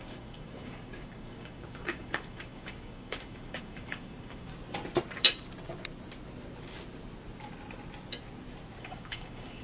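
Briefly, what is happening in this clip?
Forks clinking and scraping against plates while eating, with scattered sharp clicks and light rattles, a few of them much louder than the rest.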